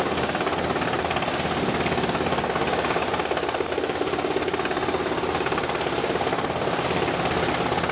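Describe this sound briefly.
Sikorsky S-92 search-and-rescue helicopter hovering.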